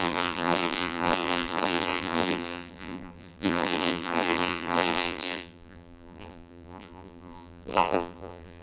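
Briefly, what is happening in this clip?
Knife cutting up vegetables held in the hand.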